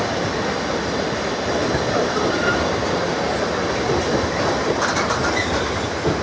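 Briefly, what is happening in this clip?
Container wagons of a freight train rolling past at speed.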